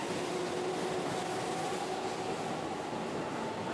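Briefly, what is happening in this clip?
Keihan electric train, set 2632, running past a station platform: steady wheel-on-rail noise with held motor tones, easing slightly as the last car clears.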